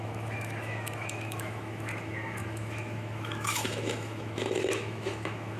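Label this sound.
popcorn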